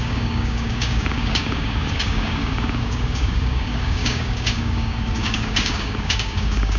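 Cabin sound of a double-decker bus in service: a steady low engine and road rumble with a faint droning tone, and frequent light rattles and clicks from the body and fittings.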